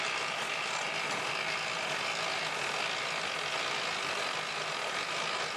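Semi-trailer landing legs being wound up by hand crank: the legs' crank gearbox turning steadily and without pause, with the tractor unit's diesel engine idling underneath.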